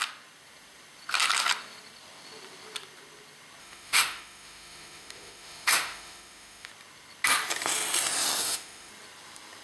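A wooden match struck against its box again and again in the dark: four short scrapes that fail to light it, then a fifth strike catches with a sharp crack and hisses for about a second as the flame flares up.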